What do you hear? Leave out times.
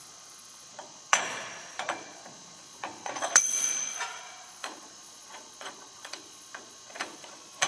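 Steel parts of a hammer union nut setup clanking and clinking together as the nut and plates go onto the grinder's spindle and the hex nut is tightened down with a wrench. Scattered single knocks.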